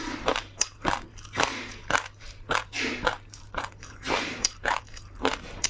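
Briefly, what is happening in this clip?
Close-miked chewing of mouthfuls of dry flax and perilla seeds.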